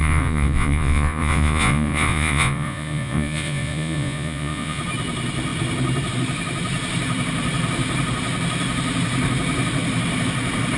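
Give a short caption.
Single Astir 77 glider on a winch launch, heard from inside the cockpit.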